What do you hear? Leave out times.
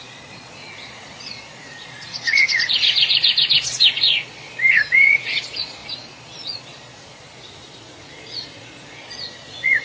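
Songbirds calling.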